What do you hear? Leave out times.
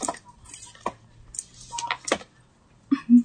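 Irregular clicks, taps and short rustles as plush toys are handled and set down on a carpet.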